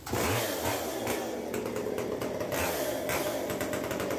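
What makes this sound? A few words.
chainsaw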